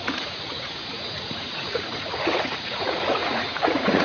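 Shallow river water flowing steadily over a rocky bed. From about halfway through, irregular splashing joins it as someone wades through the shallows, strongest near the end.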